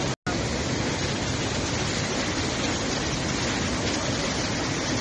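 Flash-flood torrent of muddy water rushing, a loud, steady rush of water, broken by a brief silent gap about half a second in.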